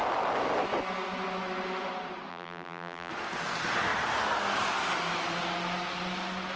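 Le Mans prototype race car passing at speed, its engine note fading as it moves away. A second surge of engine and tyre noise rises and falls about three and a half to four and a half seconds in, leaving a steady engine tone in the distance.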